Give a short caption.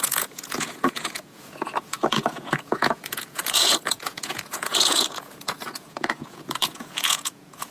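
Plastic treat bags crinkling and rustling in the hands, with dry hamster treats rattling into a plastic storage box and many sharp clicks and knocks.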